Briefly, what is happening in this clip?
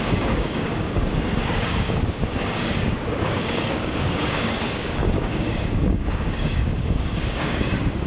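BNSF intermodal freight train passing close by: a loud, steady rumble of flatcars carrying highway trailers, with a constant clatter of wheels on the rails.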